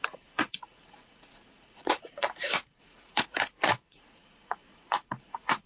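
Irregular sharp clicks and taps, the loudest about halfway through: a clear acrylic stamp block and other craft tools being handled and set down on the desk while stamping.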